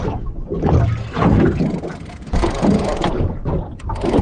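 Water lapping and slapping against the hull of a small aluminium boat, with wind on the microphone and a few short knocks.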